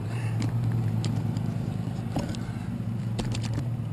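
Multicopter's electric motors and propellers running at low throttle while it sits on the ground, a steady low hum with a few light clicks.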